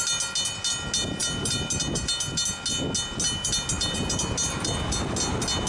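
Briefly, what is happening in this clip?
Griswold mechanical level-crossing bells ringing with rapid, even strokes.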